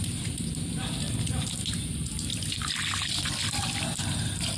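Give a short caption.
Children's hands, knees and feet sloshing and splashing in a shallow muddy puddle.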